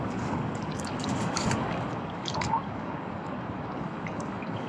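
Water lapping gently at the shore, a steady wash with small irregular splashes and drips.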